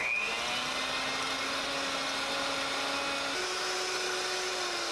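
Electric hand mixer switching on and whipping softened butter with olive oil and coconut oil in a stainless steel bowl, its motor whine rising quickly as it starts on a slow speed. About three and a half seconds in, the whine steps up to a higher pitch as the mixer goes up a speed.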